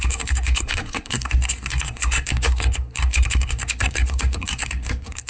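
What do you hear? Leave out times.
Computer keyboard typing.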